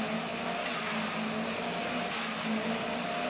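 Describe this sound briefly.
Petrol-engine-driven grass chopper running at speed and shredding stalks, a steady whirring with a constant chopping hiss. The engine note sags briefly and recovers several times as bundles of stalks are fed in and load the blades.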